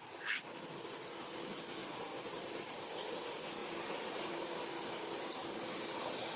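Insects droning: one steady, high-pitched buzz without a break, with a short sharp sound less than half a second in.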